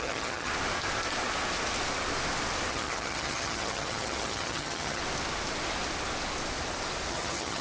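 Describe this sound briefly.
Steady rain falling, with occasional faint ticks of single drops.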